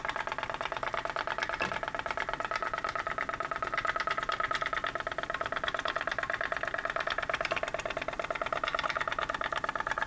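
3D-printed pop-pop (putt-putt) boat puttering with a rapid, even stream of pops. A tealight-heated boiler made from a soda can pushes steam and water out of the rear tubes. A single sharper click comes about one and a half seconds in.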